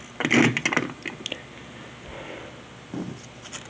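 Hard plastic toy train pieces and packaging handled and set down on a tabletop: a clatter about half a second in, then a few light clicks and a soft knock.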